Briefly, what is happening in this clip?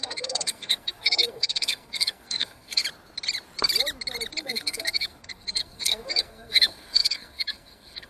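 Common kestrels calling.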